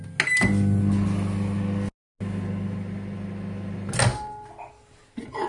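Countertop microwave oven running with a steady electrical hum while heating liquid soft-plastic lure mix. It starts with a click and a short beep, and a sharp click about four seconds in, as the door is opened, cuts the hum off.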